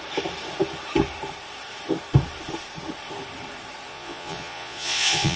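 Brazilian jiu-jitsu grappling on mats: an irregular run of dull thumps and scuffs from feet, hands and bodies hitting the mat and gripping the gis, the loudest about two seconds in. A short hissing rush comes about four and a half seconds in.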